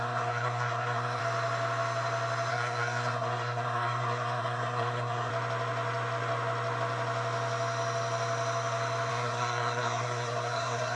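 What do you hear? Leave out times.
Metal lathe running steadily while a taper is turned on a metal bar, with a constant motor and gear hum and a few steady whining tones above it.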